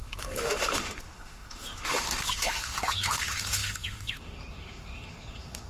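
Splashing and sloshing in shallow water as a stringer of crappie is dropped in at the bank, followed by rustling steps over gravel and dry grass. Birds chirp in short repeated notes near the end.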